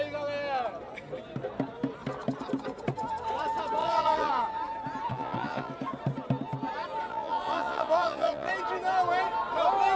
Barra, Salvador - Bahia, Brazil - Marijuana March 3
A peaceful legalise marijuana march in Salvador, Brazil.
1 June 2014, ~17:00